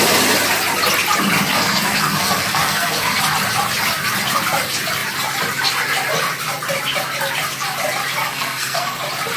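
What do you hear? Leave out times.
Indoor water-wall fountain with an extra splashing circulation that imitates a waterfall.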